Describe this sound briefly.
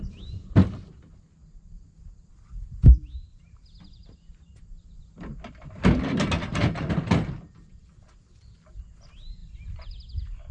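Tools and gear being handled in a utility vehicle's cargo bed: rummaging and knocking in two spells.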